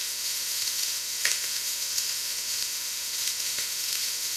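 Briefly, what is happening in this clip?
A piece of meat searing in a hot pan: a steady sizzle of fat and juices, dotted with small crackles and pops.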